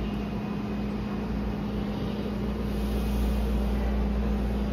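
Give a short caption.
A machine's steady low hum: one constant droning tone over a low rumble, unchanging throughout.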